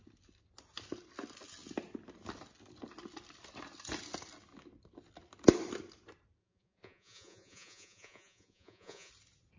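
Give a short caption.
Hands handling and prying open hard plastic toy containers: rubbing and scraping of plastic.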